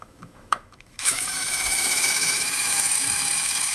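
Cordless power screwdriver whirring steadily for about three and a half seconds as it backs out a screw holding a MOSFET against the inverter's aluminium case, which serves as its heat sink. It starts suddenly about a second in, after a couple of light handling clicks.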